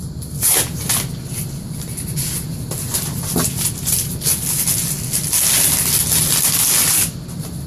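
Hands rummaging through tissue paper and foam packing peanuts in a cardboard box: a sharp rustle about half a second in, scattered rustling, then a dense rustle lasting about two seconds near the end.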